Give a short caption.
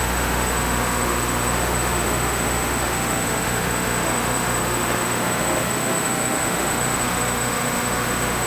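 Steady low hum with a thin high-pitched whine running along with it, unchanging throughout.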